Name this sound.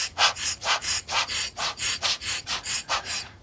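air blower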